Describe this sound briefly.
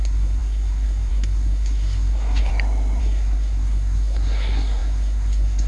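Scattered computer mouse clicks over a steady low hum.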